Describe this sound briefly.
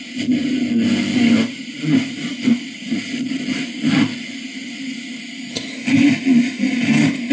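Grundig 3160 valve radio's loudspeaker giving hiss, crackle and wavering tones as the tuning knob is turned between weak signals. Reception works but sounds poor: the radio section still has its original capacitors and is running on about 198 volts mains.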